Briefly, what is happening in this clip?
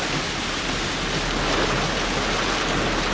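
Heavy rain pelting a car's roof and windscreen, heard from inside the cabin as a dense, steady hiss.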